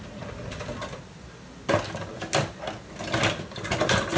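A kitchen drawer pulled open about two seconds in, then cooking utensils clattering and rattling against each other as hands rummage through it.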